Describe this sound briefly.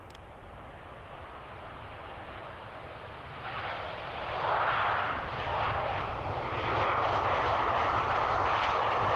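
Boeing 737-800's CFM56-7B jet engines passing close by.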